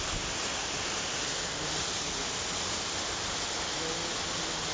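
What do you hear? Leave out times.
Water cascading over a concrete waterfall wall and churning through a water-ride rapids channel: a steady, loud rush of falling water.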